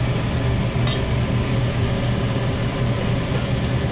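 Steady whir of a kitchen cooktop's exhaust fan with a constant low hum. A light metal clink of a spatula on the pan comes about a second in.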